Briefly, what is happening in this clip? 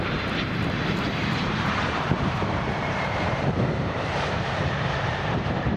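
Boeing 767-300 airliner landing and rolling out: a steady roar from its turbofan engines, with a whine that falls slowly in pitch as it passes and moves away.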